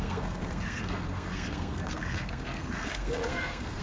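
Small waves lapping against a stony lake shore, with a steady low wind rumble on the microphone.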